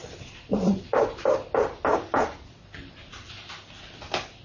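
Oil pastel scraping across grainy sugar paper in a quick run of about six short strokes, then a single sharp click near the end as the pastel goes back into its box.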